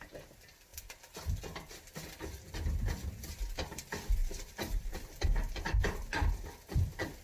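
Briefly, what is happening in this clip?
Food preparation at a kitchen counter: irregular knocks, taps and clatter of utensils and dishes.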